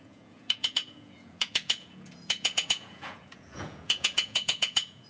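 Chisel carving into the deadwood of a ficus bonsai stump: quick runs of sharp metallic taps, each with a short ring, in groups of three to eight. A brief scrape and a dull knock come a little past the middle.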